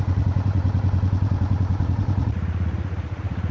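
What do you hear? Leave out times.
Polaris RZR 900 UTV's twin-cylinder engine running at a steady drone.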